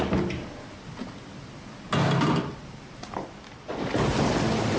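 A drawer slid open with a knock at the start and run shut with a clatter about two seconds later. About four seconds in, steady heavy rain comes in.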